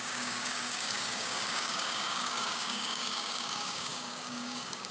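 N scale model train running past close by: the small electric motor whirring and the wheels rattling and clicking over the track, swelling and then easing a little near the end.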